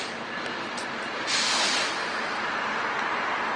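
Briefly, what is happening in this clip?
Street traffic with city buses: a steady drone of vehicles.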